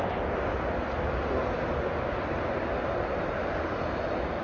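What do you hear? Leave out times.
Jet engines of a landing Boeing 747 freighter.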